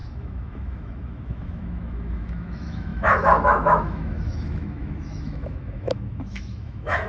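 A dog barks: a quick run of barks about three seconds in, and another near the end, over a low steady background hum.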